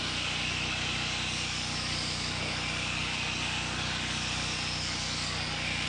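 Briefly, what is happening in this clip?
Corded angle grinder with a sanding disc running steadily, the disc rasping against chainsaw-carved wood for a rough sanding.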